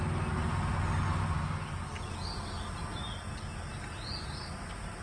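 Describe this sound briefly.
Outdoor ambience.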